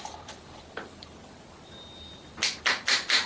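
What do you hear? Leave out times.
Hands massaging long wet hair and scalp during a hair-wash, with soft wet rubbing and dripping.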